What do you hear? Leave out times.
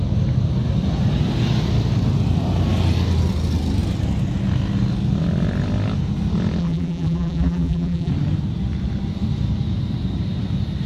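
Engines of quad bikes and side-by-side UTVs driving past one by one, revving up and easing off as they pull away, over a constant heavy low rumble.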